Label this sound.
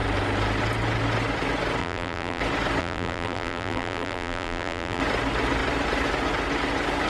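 truck engine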